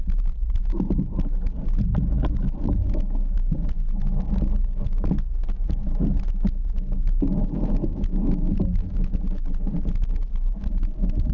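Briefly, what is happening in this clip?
Muffled low rumble with frequent irregular knocks and thumps, heard through a GoPro camera housing on a quadcopter that is tumbling and bumping near the ground.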